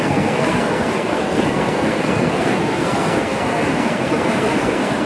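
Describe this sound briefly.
Shallow, rocky mountain river flowing over stones: a steady, even rush of water.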